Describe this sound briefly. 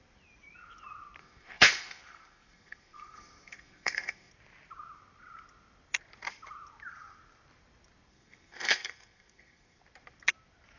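Gunshots: about six sharp cracks at irregular intervals.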